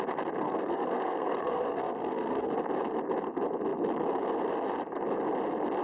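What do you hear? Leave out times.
A steady, loud rushing noise with a few faint steady tones above it, holding unchanged throughout.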